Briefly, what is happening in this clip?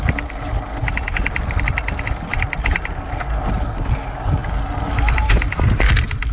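Mountain bike rolling over a wooden boardwalk and onto dirt trail: the rear freehub ticks rapidly in short spells as the rider coasts, over a steady low rumble of tyres and wind on the camera mic, with a couple of sharp knocks from bumps.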